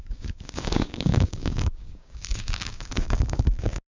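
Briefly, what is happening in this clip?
Close-up ASMR crackling and tearing, dubbed in to stand for a leopard gecko's shed skin being peeled off.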